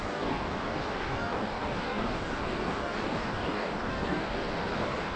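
A river's water rushing steadily.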